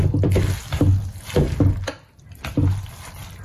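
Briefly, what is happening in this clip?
Instant noodles sizzling in a hot wok as they are stirred and tossed with wooden chopsticks, with irregular knocks and scrapes of chopsticks and noodles against the pan over a steady hiss.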